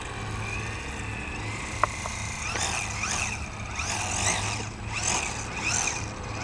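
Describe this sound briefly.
Small brushed electric motor of a radio-controlled Cub floatplane taxiing on water.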